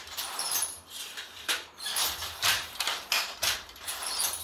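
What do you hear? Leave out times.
Wooden handloom being worked. Rapid clacks and knocks of the shuttles and the beater (sley) come in bursts of several strokes with short pauses between them.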